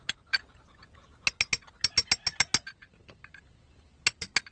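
Ratchet tool clicking in three runs of quick, sharp metal clicks, the longest about one and a half seconds in, as it is turned in a scooter torque drive's bearing bore to get the end bearing out.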